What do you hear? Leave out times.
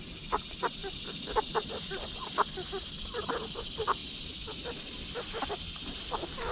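A flock of chickens clucking and muttering in quick, overlapping short calls while they scratch and feed.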